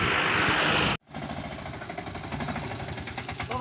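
Wind rushing on the microphone, then after an abrupt cut a diesel autorickshaw engine idling with a rapid, even beat.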